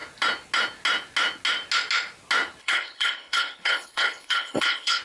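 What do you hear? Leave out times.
Blacksmith's hand hammer striking a red-hot steel rod on an anvil, drawing out the shank of a hand-forged square nail.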